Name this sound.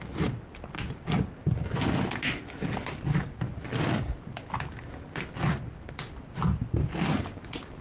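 slime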